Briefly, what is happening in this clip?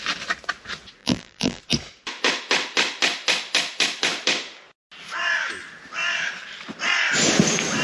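Wood being chopped with a blade.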